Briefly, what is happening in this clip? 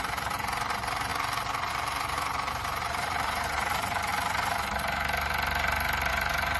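Jean Comby toy steam engine with a single oscillating cylinder running steadily, puffing exhaust steam as it drives its flywheel.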